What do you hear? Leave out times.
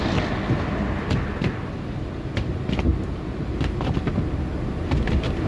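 Automatic car wash heard from inside a truck's cab with the engine off: a steady rush of water spraying and drumming on the windshield and body.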